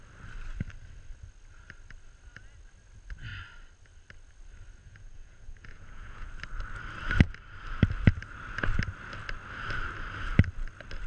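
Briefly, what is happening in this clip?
Skis running through deep powder snow: a continuous rushing hiss.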